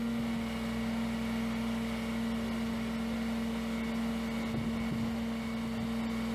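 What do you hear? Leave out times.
The truck's Cummins six-cylinder turbo diesel engine running at a steady speed.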